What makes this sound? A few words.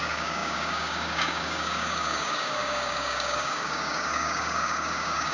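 excavator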